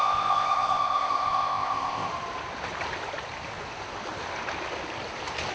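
Distant siren: a steady two-note tone that slowly falls in pitch and fades out over about three seconds, followed by a soft steady rushing noise.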